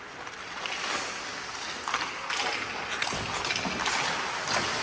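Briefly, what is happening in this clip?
Ice-hockey skate blades scraping and carving across rink ice in irregular strokes, as a goaltender pushes and slides across his crease and a skater moves in.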